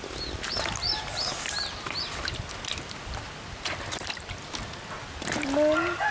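Water sloshing and splashing in a bucket as hands scrub and turn green kapok pods, with light knocks of pods against each other. Near the start a bird gives a quick run of five or six short high chirps, and a person's voice comes in near the end.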